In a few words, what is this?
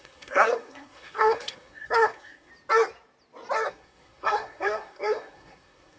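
dog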